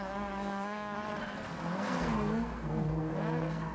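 Race car engine revving with tyres squealing. The pitch drops right at the start, then climbs again about two to three seconds in.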